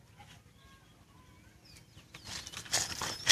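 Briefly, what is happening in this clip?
Spinning reel in a fight with a hooked arapaima: the drag buzzing as the fish pulls line off.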